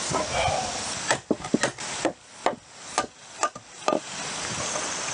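A hammer knocking on a joined wooden frame: about eight sharp strikes, roughly two a second, on the wood of a mortise-and-tenon post-and-beam model.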